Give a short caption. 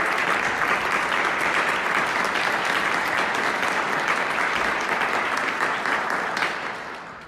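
Audience applauding steadily.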